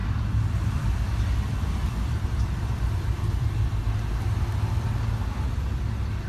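Steady low rumble of road traffic and engines.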